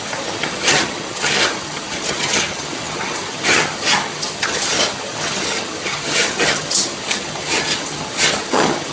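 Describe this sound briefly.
A piece of wood scraping along fresh grout joints between gypsum imitation-stone tiles, taking off the excess grout: a run of short, irregular scrapes.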